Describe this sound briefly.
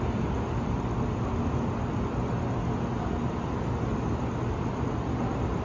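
Steady low hum and rush of a THSR 700T high-speed trainset standing still at the platform with its equipment running.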